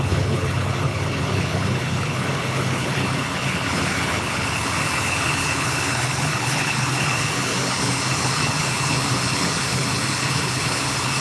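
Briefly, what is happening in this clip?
Pontiac Firebird's 383 stroker LT1 V8 idling steadily, still cold and steaming, heard first at the tailpipe and later at the open engine bay.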